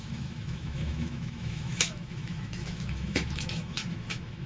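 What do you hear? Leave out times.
Paper and plastic packaging rustling and crinkling as a parcel is unpacked by hand, with scattered sharp clicks and crackles over a steady low hum.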